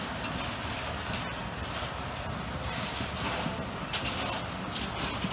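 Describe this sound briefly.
Class 66 diesel freight locomotive's engine running with a steady low drone as it pulls away along the track.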